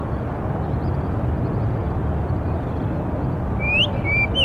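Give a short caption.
Oriental magpie-robin singing.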